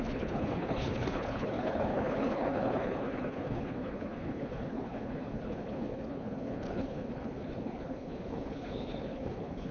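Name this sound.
car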